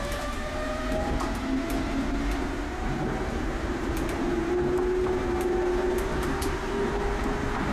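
Tama Toshi Monorail car running along its guideway, heard from inside the car: electric motor whine gliding upward in pitch over steady running noise, with a few light clicks.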